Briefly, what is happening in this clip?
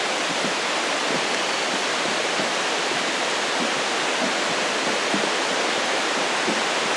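Rushing water from a creek's cascades and waterfall, a steady even hiss.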